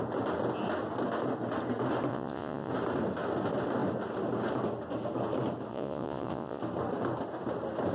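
Loud, continuous din of a large street crowd, with a dense patter of sharp hits running through it.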